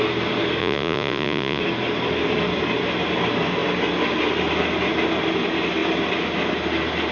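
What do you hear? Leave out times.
Motorised stirrer of a cassava flour toasting pan running steadily: a belt and pulley drive turns paddle arms through the flour with a continuous mechanical hum.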